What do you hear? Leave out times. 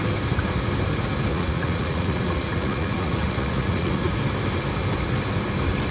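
GE GDF630 dishwasher's wash pump running steadily with water circulating, a constant low drone. It is a test run of the pump after its failed rubber outlet boot was replaced with an auto-parts hose and clamps.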